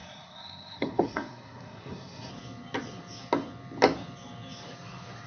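A wooden spoon knocking lightly against ceramic dishes, six short knocks with a brief ring: three in quick succession about half a second in, then three more spread out near the middle.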